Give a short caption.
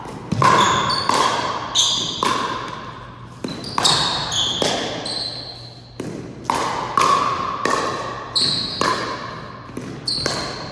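Pickleball doubles rally.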